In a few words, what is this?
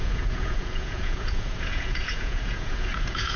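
skis on snow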